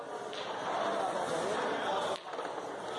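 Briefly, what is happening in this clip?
A pool shot on a sinuca table: a few sharp clicks of the cue striking the cue ball and the balls knocking together, over people chatting in a large hall.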